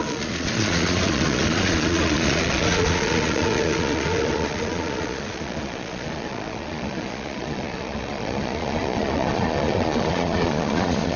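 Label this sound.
train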